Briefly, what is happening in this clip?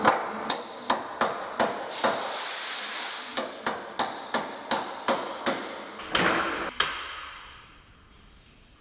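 Hammer blows on steel wedges driven between a steel door and its frame, each blow a sharp metallic clang that rings on, as the door edge is forced in a leverage attack.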